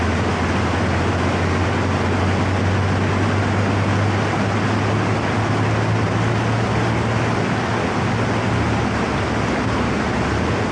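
Water rushing steadily over a spillway, an even roar of flowing water with a low rumble underneath.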